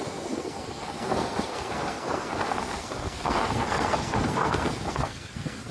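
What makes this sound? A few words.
ocean waves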